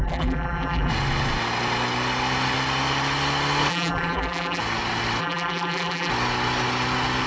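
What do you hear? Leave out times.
The Abarth 500C esseesse's 1.4 turbo four-cylinder accelerates hard through a four-outlet Monza exhaust, its revs climbing steadily in each gear.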